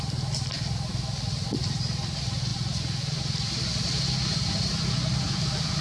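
An engine idling steadily: a low, even hum with a fast pulse, and a few faint clicks over it.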